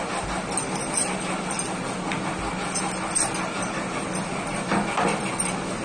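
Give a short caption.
Rolling pin rolling a ball of dough flat on a board: soft intermittent rubbing and light knocks over a steady faint hum.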